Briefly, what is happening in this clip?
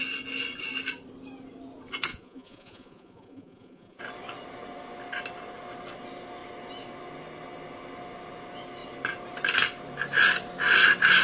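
Steel parts scraping and clinking against each other as a vise jaw is slid back and forth along its slotted steel channel.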